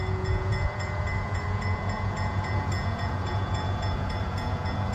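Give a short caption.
Diesel locomotive engine working as it pulls a passenger train away.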